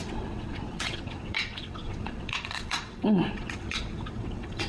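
Dungeness crab leg shells cracking and snapping as they are broken open by hand: a string of separate sharp cracks, with a brief vocal sound a little past three seconds in.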